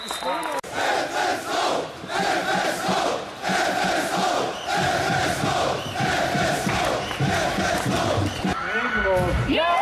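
Spectators in a sports hall chanting in unison, a loud, evenly repeating call from many voices that runs for about eight seconds.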